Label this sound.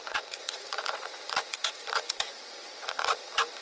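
hand tools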